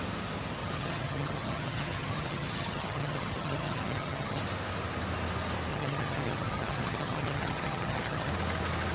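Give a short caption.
Heavy diesel machinery running steadily: a wheel loader and a mobile wood chipper at work, a constant deep engine drone with a faint steady whine above it.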